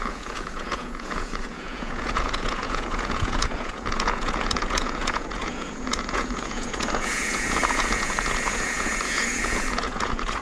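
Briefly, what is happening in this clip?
Mountain bike ridden over rough, bumpy ground: a continuous rattle and crackle of tyres on dirt and gravel and the bike's parts clattering, with low rumbling wind on the microphone.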